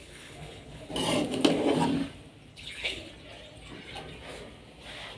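Metal spoon turning cooked biryani rice in an aluminium pot: a soft scraping and rustling, loudest for about a second starting a second in.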